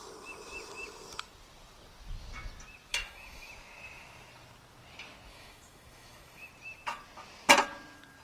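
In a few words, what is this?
torch lighter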